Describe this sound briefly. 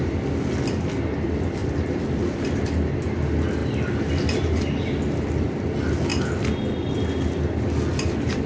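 A hand squishing and kneading minced mutton mixture in a stainless steel bowl, with many light clicks and taps against the metal. A steady low rumble runs underneath.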